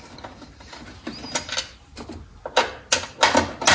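Sharp metallic clicks and knocks as M6 bolts are fitted by hand to hold the door lock inside a car door. A few light clicks come first, then a cluster of louder ones from about three seconds in.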